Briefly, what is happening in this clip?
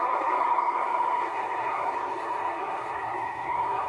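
Diesel locomotive engine sound, running steadily with a strong hum, as played by a G-scale model locomotive's sound unit.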